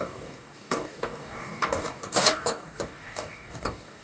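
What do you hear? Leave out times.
Light clicks and knocks of a metal trim strip being handled and set against a plywood wall.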